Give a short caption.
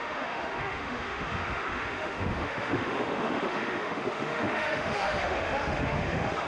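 Boeing 787-8 Dreamliner's jet engines running as the airliner rolls on the runway after landing.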